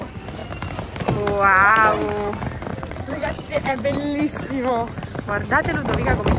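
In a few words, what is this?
suitcase wheels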